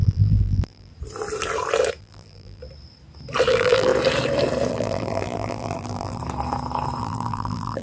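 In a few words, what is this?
pouring water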